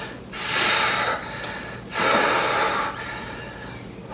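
A man breathing hard from exertion during resistance-band bicep curls: three long, noisy breaths, each about a second long and roughly two seconds apart.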